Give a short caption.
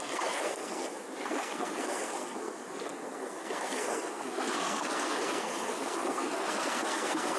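Swimming-pool water splashing and churning around a camera that is partly submerged, in irregular surges with bursts of bubbling.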